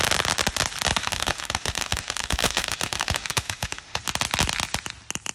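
Ground fountain firework crackling: a dense run of rapid sharp pops that thins out and fades near the end.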